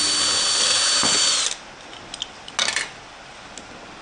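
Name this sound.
power tool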